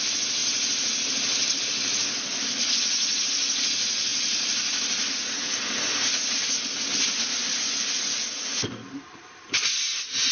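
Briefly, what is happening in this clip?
Small brass twin-cylinder oscillating (wobbler) engine running on a pressurised feed, a loud steady hiss of gas escaping through its ports.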